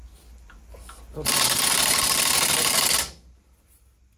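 Power tool with a rapid rattle, run in one burst of about two seconds starting about one and a half seconds in and then stopping, turning a hex bit that drives a homemade coil-spring compressor. A few faint knocks come before it.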